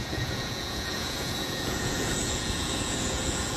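Wuppertal Schwebebahn suspended monorail car running along its overhead steel rail: a steady rumble and hiss that grows louder over the second half as the car comes closer.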